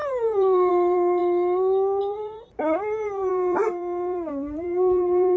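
Dog howling: two long howls, each swooping up at the start and then held at a steady pitch, the second beginning about two and a half seconds in.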